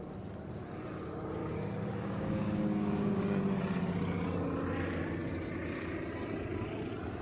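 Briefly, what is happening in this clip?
A vintage biplane's piston engine and propeller droning overhead during aerobatics, the pitch wavering as it manoeuvres.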